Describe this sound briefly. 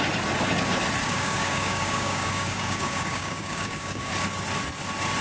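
Steady running of a power roller screed's drive motor, with a constant thin whine over a low hum, as its tube rolls across wet concrete.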